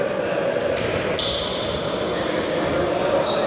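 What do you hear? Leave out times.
Ambience of an indoor futsal hall: indistinct voices and a ball bouncing on the court, with many short high shoe squeaks on the floor, all echoing in the large hall.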